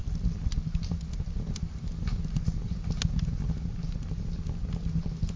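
Wood fire in a fireplace crackling, with irregular sharp pops and snaps over a steady low rumble.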